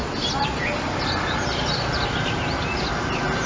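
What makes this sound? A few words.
greater coucal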